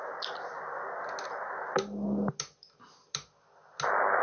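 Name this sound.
radio receiver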